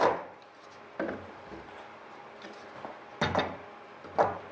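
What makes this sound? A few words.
drill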